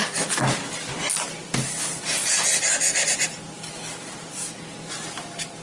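Rustling and rubbing noises close to the microphone, with two knocks about a half and one and a half seconds in and a quick run of scratchy strokes around two and a half seconds in, then fading to low room noise.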